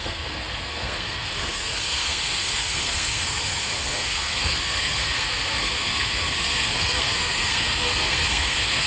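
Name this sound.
steam locomotive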